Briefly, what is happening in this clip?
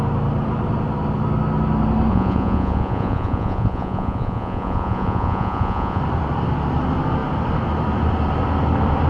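Engine and road noise of a heavy road vehicle driving, a steady low rumble with the engine note rising and falling a few times.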